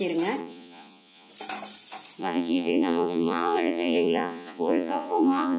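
A wooden spatula stirring and scraping grated coconut and dal in hot oil in a nonstick pan, the mixture sizzling, with wavering squealing tones that rise and fall as the spatula rubs the pan. It goes quieter for a moment about one to two and a half seconds in.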